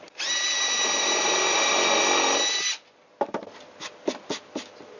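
Makita 18 V cordless drill running at a steady high whine for about two and a half seconds as it bores a hole through a wooden block, then stopping. A few light clicks and knocks follow as the drill is set down and another is picked up.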